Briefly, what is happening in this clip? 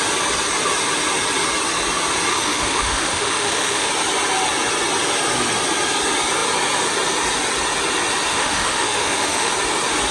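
Handheld hair dryer running steadily, blowing a beard dry.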